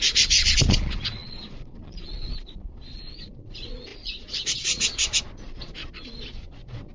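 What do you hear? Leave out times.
Small finches, European goldfinches among them, chattering and singing, with fast rattling trills and short chirps.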